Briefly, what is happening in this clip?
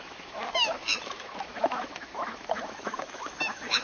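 Waterfowl calling on open water.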